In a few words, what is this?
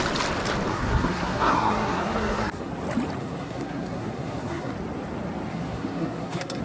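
river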